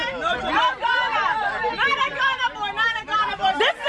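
People chattering: voices talking over one another.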